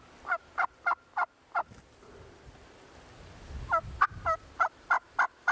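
Turkey calling: two runs of short, evenly spaced calls, about three a second, the second run starting about three and a half seconds in and longer.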